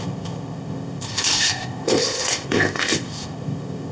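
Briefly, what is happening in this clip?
Steel square tubing and steel angle being handled on a workbench: a series of metal clanks, knocks and scrapes, some ringing briefly.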